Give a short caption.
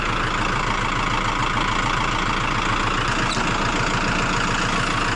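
Compact tractor's diesel engine running steadily while the tractor is put in gear and driven.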